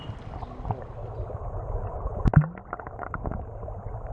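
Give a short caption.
Water splashing as the flashlight and the camera go under.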